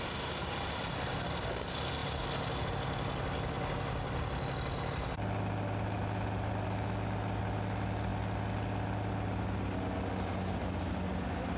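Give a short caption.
Diesel tractor engine working hard at full throttle as a red International tractor drags the weight-transfer sled.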